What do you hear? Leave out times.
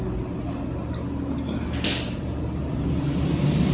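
Steady low hum of a room fan.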